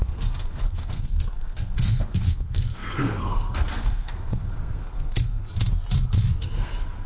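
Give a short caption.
A glass-fronted display cabinet being opened and rummaged: scattered short clicks and knocks as items inside are shifted and a medal case is lifted out, over a steady low rumble.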